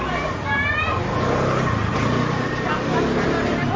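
A motor scooter's small engine running as it comes up the narrow lane toward the listener, over people's voices and street chatter.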